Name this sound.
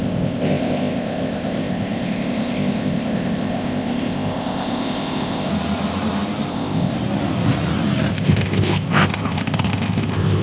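motorcycle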